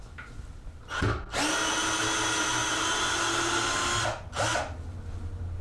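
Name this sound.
cordless drill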